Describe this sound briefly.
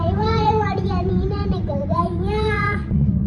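A young child singing in drawn-out, held notes.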